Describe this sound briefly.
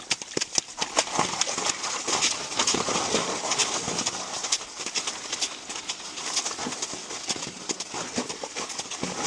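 Curly pony mare's hooves clip-clopping on a snowy trail as she pulls a cart, with the cart and harness rattling: a run of irregular sharp clicks and knocks over a steady rumble.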